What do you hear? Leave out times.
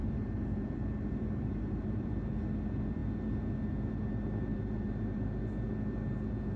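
Steady jet engine and airflow noise inside an airliner cabin: a constant low rush with a faint steady hum and a faint high whine.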